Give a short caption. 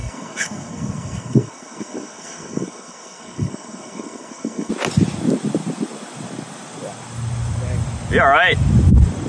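A golf club striking a ball off the tee with a sharp crack, amid wind rumbling on the microphone and a few brief voices.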